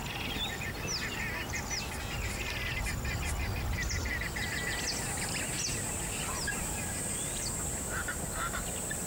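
Outdoor nature ambience: several birds chirping with short, quick, falling calls, some busier chatter in the first half, and a steady high insect buzz that comes in about halfway through, over a faint background hiss.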